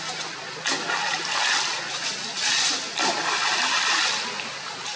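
Leaves and branches rustling in bursts, with two sharp snaps, one about a second in and one just past three seconds.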